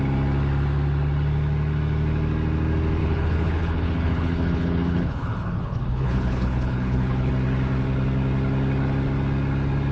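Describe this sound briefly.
Straight-piped Caterpillar C15 diesel in a Kenworth T800 pulling up through the gears of a 10-speed transmission.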